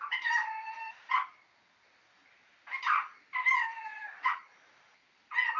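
Pet green parrot vocalizing in four short bursts of high, clear calls, with pauses between them.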